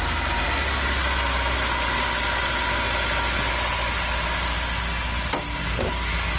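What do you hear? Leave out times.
1984 BMW E30's engine idling.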